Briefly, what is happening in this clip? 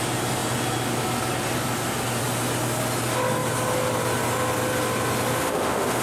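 Sawmill machinery running steadily: a Wood-Mizer LT50 band sawmill and a Morgan edger sawing walnut, giving a constant motor hum under steady machine noise.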